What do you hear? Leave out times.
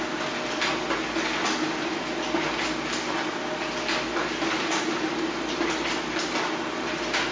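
HP LaserJet Pro M402d laser printer running a print job.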